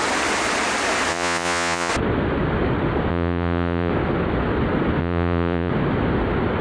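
Steady rushing noise. About two seconds in, the high hiss cuts off abruptly and a deeper rumble remains.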